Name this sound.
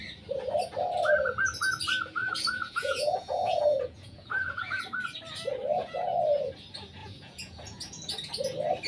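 dove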